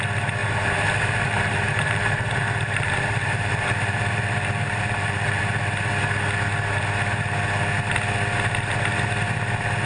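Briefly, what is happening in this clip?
Hy-Tek Hurricane 103 ultralight's engine and pusher propeller running steadily in flight: an even, unchanging drone heard from a wing-mounted camera, with air rushing past the microphone.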